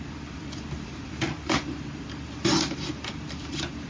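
Sliding-blade paper trimmer cutting a strip of designer paper: a sharp click a little over one and a half seconds in, then a short scraping burst about a second later, with a few light taps of paper handling around them.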